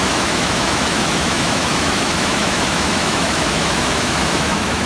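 Waterfall: white water pouring down over rocks, a steady, even rush of noise.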